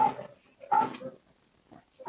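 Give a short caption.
Short, choppy fragments of a voice cutting in and out, about five or six brief bursts with gaps of silence between them: speech breaking up over a video call on an unstable internet connection.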